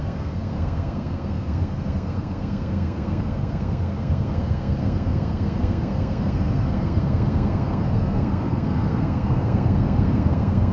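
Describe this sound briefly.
Steady cabin noise of a moving Toyota RAV4.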